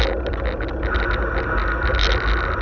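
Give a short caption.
Riding noise picked up by a bicycle-mounted camera on a town street: steady wind and tyre rumble with frequent knocks and rattles from bumps in the road, and motor traffic around.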